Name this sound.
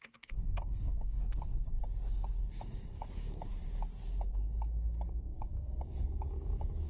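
car indicator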